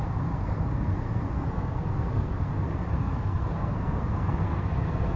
MInsk night drone from the 6th floor hotel room window
1 August 2015, 23:25